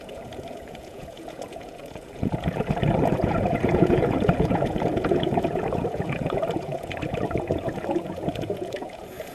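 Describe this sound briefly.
Muffled underwater sound through a GoPro housing of a scuba diver breathing.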